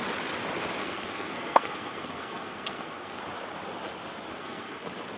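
Steady hiss of water washing along a kayak's hull as it moves across the lake, with a short high chirp about one and a half seconds in and a faint click a second later.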